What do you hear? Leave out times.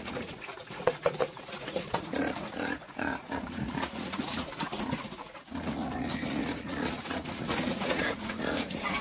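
Domestic pigs squealing and grunting loudly and without a break, several animals at once.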